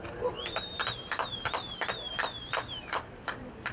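A spectator clapping steadily, about three claps a second, with a long high whistle over the first part.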